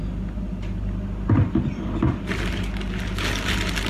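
Two sharp knocks a little under a second apart as cans of Spam are handled, then a plastic shopping bag rustling and crinkling.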